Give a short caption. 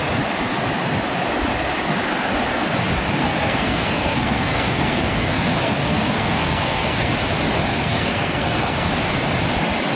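A river in flood after heavy rain, muddy water rushing through rapids: a steady, continuous rush of churning white water.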